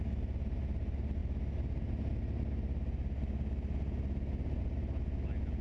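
Mooney single-engine plane's piston engine and propeller droning steadily in flight, heard from inside the cockpit.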